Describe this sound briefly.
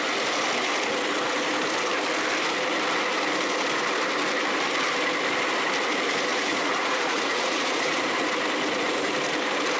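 Ridable miniature railway train running steadily along the track: a constant whine from the small locomotive over the running noise of the wheels on the rails.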